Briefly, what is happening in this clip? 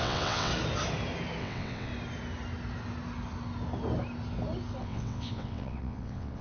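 A steady mechanical drone with faint, held whining tones, from an engine or motor running in the background.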